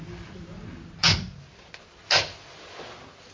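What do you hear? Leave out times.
Metal toggle switches on a race car's dash switch panel being flicked one by one.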